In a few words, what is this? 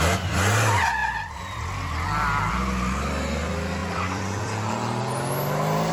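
pickup truck engine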